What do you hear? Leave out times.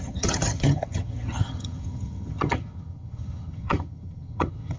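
Handling noise: irregular light knocks and clicks with some rustling and a low rumble, from a phone being carried and handled close to plywood panels.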